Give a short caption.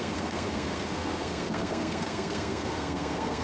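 Alpine coaster cart running fast along its tubular steel rails: a steady rumbling rush of wheels on the track, with a few faint clicks.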